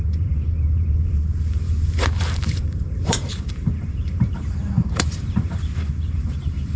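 Golf iron striking a ball off a driving-range mat with a sharp crack about one and a half seconds in, then another sharp crack about a second later and a fainter one after that. A steady low rumble runs underneath.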